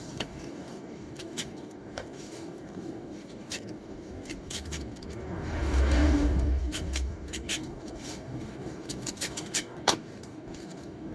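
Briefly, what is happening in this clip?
Rose stems being trimmed and stripped: sharp snips and clicks in quick clusters, over a steady low hum.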